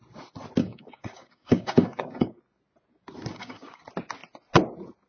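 A cardboard box of trading cards is handled and turned over in the hands: rustling and light knocks come in short clusters with brief pauses, and a sharp click about four and a half seconds in.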